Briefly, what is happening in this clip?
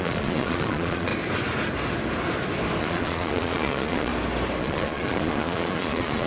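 Freight train cars rolling past at close range: a steady rumble and clatter of steel wheels on the rails.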